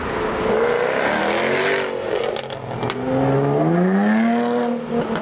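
Jaguar F-Type V8 S's supercharged V8 accelerating hard away, its note rising twice with a gear change between. Sharp exhaust cracks come at the shift and again near the end.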